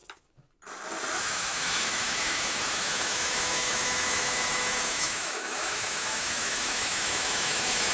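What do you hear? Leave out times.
Stihl MSA battery chainsaw with a dime-tip carving bar cutting shallow notches into scrap wood, its motor running with a steady whine.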